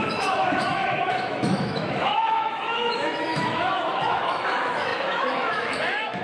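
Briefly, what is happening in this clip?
Basketball game sounds in a gymnasium: many voices of spectators and players calling over one another, with the ball bouncing on the hardwood floor as play moves up the court.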